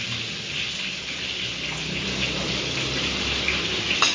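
Steady hiss in the background, with one sharp click of a spoon against the plate about four seconds in.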